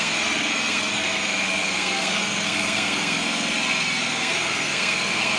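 Motorcycle engine idling steadily, with a steady high-pitched whine alongside it.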